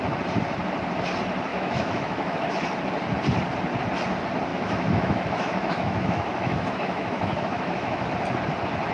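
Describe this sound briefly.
Steady room noise, an even hiss like a fan or air conditioner, with a few faint light taps and small thumps scattered through it.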